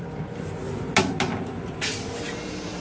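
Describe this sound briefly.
A plastic toilet seat being handled and lifted.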